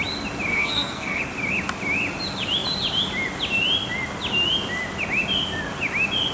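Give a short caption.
A songbird singing two long bouts of rapid, varied high chirping notes.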